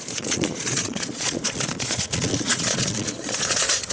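Paper wrapper of a bundled pack of paper musket cartridges crinkling and rustling as it is unfolded by hand.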